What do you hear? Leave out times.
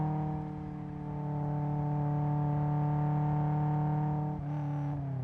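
Exhaust note of a 1983 Toyota AE86 Sprinter Trueno running a swapped-in AE111 20-valve 4A-GE four-cylinder through an RS Harada single-tail muffler, recorded at the rear bumper.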